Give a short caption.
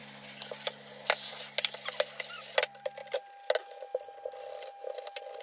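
Sharp clicks and knocks, irregular and repeated, from metal suspension-fork parts being handled and scrubbed with a toothbrush and spray degreaser.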